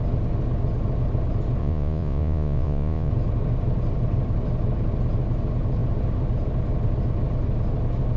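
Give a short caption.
Mitsubishi Fuso KL-MP35JM city bus's 6M70 naturally aspirated 12.9-litre straight-six diesel idling steadily, heard from inside the passenger cabin, with a few faint clicks.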